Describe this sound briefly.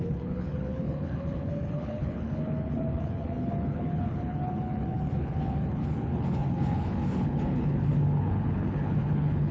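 Tatra KT8D5 tram pulling away and gathering speed.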